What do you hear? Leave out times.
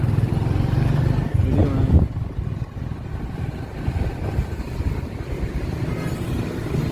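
Small motorcycle engine running steadily at low road speed.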